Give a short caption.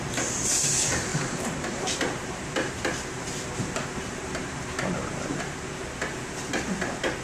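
Irregular taps and clicks of a stylus writing on an interactive whiteboard.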